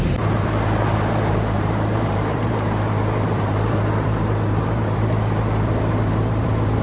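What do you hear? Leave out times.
Inside a vehicle's cabin driving through a flooded road.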